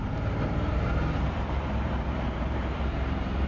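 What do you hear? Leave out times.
1967 Lamborghini 400 GT's four-litre V12 engine accelerating on the road.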